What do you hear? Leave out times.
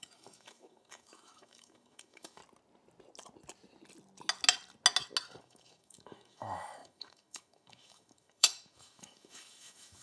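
Close-miked chewing and wet mouth sounds of a man eating rice, beans and meat in palm-nut stew, with a metal spoon scraping and clinking sharply on a plate now and then.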